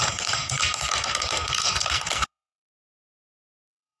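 A small group of young children clapping, with many uneven claps, that cuts off suddenly about two and a half seconds in.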